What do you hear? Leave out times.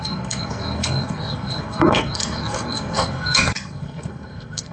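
Metal spoons and forks clinking and scraping on ceramic plates while eating.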